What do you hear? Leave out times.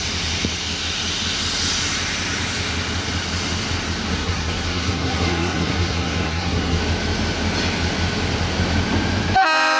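SOO Line diesel freight locomotives approaching with a steady engine rumble.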